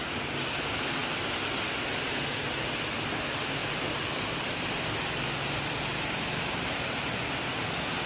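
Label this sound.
rain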